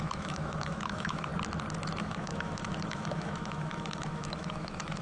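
Rain drops tapping irregularly and sharply on the camera over the steady hum of a Yamaha R15 V3's single-cylinder engine cruising on a wet road.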